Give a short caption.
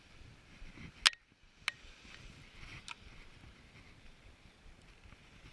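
Steady rumble of wind and surf, broken by a few sharp clicks as a spinning reel is handled close by.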